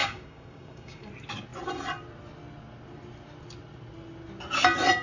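Serving spoon clinking and scraping against a pan and baking tray as mushroom sauce is spooned onto sliced potatoes, with wet plops of sauce. There is a short clatter at the start, a softer one about 2 s in, and another clatter near the end.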